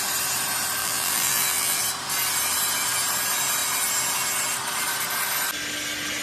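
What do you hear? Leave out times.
Coal forge fire under forced air: a steady rushing noise with a constant hum beneath it.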